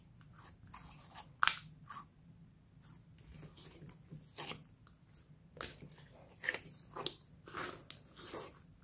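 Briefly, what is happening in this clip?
Hands kneading, pressing and folding a large glossy slime, giving a string of irregular wet clicks and squishes, some of them sharp and loud.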